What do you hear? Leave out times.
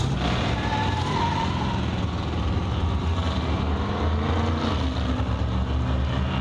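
A Model A Ford hot rod's engine, heard from inside the cab while driving slowly.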